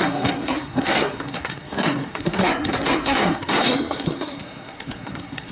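Metal clinking and scraping as a steel lid-lifter hooks and raises the round cooktop plate of a wood-burning stove, a quick run of clanks and knocks; it goes quieter about three and a half seconds in once the plate is lifted clear.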